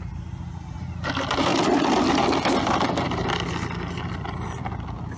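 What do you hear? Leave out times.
Radio-controlled AC-130 model plane touching down and sliding on asphalt.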